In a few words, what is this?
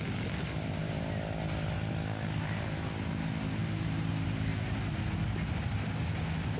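engine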